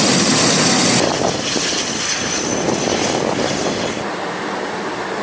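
Burning gas jetting from a tank fire-training prop: a loud, steady roaring rush that cuts off suddenly about a second in. A quieter rushing of flame and hose spray follows.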